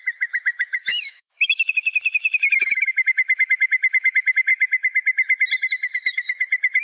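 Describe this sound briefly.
Recorded curlew (gajahan) lure call.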